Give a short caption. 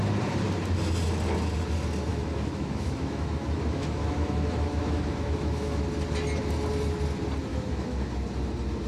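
Dodge M37 military truck's engine running as it drives slowly over a dirt trail.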